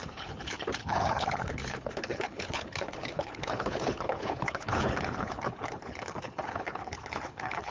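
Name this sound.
horse and cart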